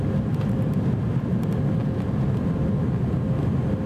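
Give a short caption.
Cabin noise of an Airbus A319 with IAE V2500 engines in the climb, heard from a window seat by the wing: a steady deep roar of engine and airflow noise with a faint steady hum above it.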